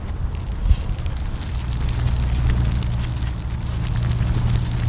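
Open wood campfire burning, its flames crackling with scattered small pops, over a steady low rumble.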